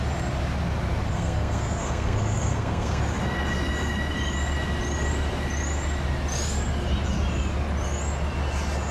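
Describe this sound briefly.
Passenger train running through the station with a steady low rumble.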